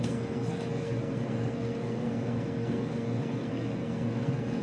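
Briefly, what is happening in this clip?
Light clicks and clatters of hard plastic.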